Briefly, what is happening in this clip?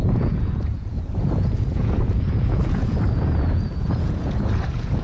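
Wind buffeting the microphone of a camera mounted on a canoe, with water lapping against the hull on a choppy lake.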